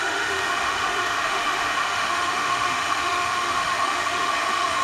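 Handheld flameless induction heater running, a steady whine over a hiss, as it heats a body-mount bolt to break its Loctite threadlocker free.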